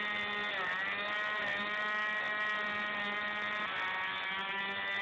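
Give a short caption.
Two-stroke chainsaw carving into a wooden block, its engine pitch sagging each time the chain bites under load and rising again between cuts, over and over.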